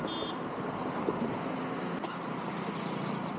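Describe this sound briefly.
Road traffic on a highway: a steady hiss of tyres and engines.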